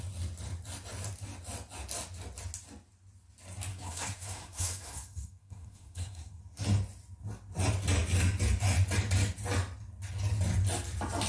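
Crusty loaf of bread being sliced with a knife: back-and-forth sawing strokes in about four bouts with short pauses between them, easily taken for sawing wood.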